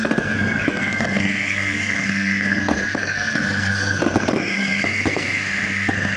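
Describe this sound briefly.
Daytime ground fireworks going off in a row: several long overlapping whistles that fall slowly in pitch, one after another, with scattered sharp cracks and pops throughout.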